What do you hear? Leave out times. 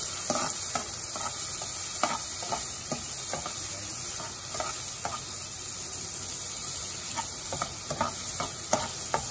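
Chopped garlic sizzling in hot oil in a pan while a slotted spatula stirs it, scraping and tapping against the pan many times. The garlic is being stirred until it browns.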